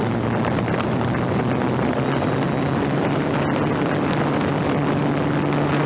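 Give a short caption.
Small electric motor and propeller of a radio-controlled floatplane running steadily, with wind rushing past.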